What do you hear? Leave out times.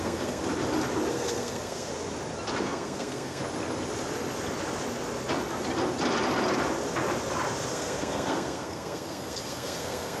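Heavy hydraulic excavator engine running steadily under load, with irregular loud crunching and scraping bursts of demolition: concrete and metal being broken and dragged.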